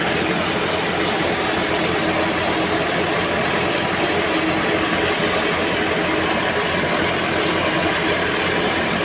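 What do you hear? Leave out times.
A tractor-driven crop thresher, powered by a Massey Ferguson 385 tractor, running steadily under load: a loud, continuous mechanical drone and clatter.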